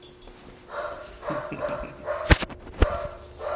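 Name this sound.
dog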